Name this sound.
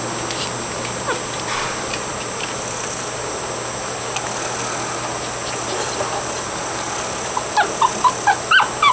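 puppy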